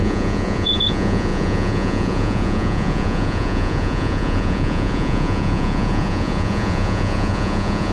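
Komatsu excavator's diesel engine idling steadily, with two short high beeps about a second in.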